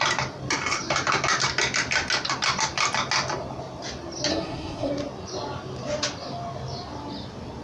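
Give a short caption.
Metal spoon beating a raw egg in a china bowl.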